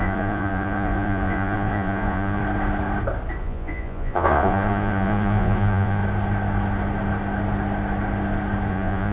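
Beko front-loading washing machine running with a steady motor hum. The hum stops for about a second a little under three and a half seconds in, then starts again, as the drum pauses between turns of the wash tumble.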